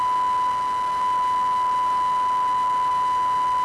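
Steady line-up test tone on a broadcast news feed's audio circuit: one unwavering pure pitch, the identifying tone that alternates with the spoken circuit ident. It cuts off at the end as the voice ident starts.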